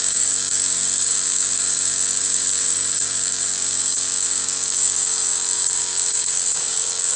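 Small homemade vertical single-cylinder model steam engine, about 5/16 inch bore and stroke, running fast with a steady buzz, like a little electric motor, over a steady hiss.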